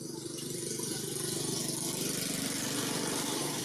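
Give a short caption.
A motor vehicle going past.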